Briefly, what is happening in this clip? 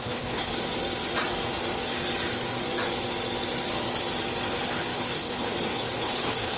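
Hottop home coffee roaster in its cooling cycle: the fan hisses steadily over a motor hum while the stirring arm sweeps freshly roasted beans around the perforated cooling tray, with a few light clicks of beans.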